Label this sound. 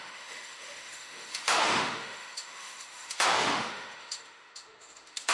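pistol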